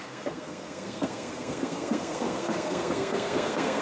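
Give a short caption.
Bombardier R62A subway train pulling out, its motor whine rising in pitch as it gathers speed, with the wheels clacking over rail joints.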